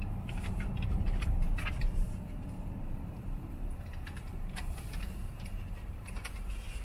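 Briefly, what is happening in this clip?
Cabin noise inside a moving L405 Range Rover.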